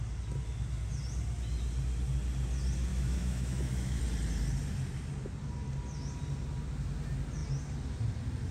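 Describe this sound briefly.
Outdoor ambience.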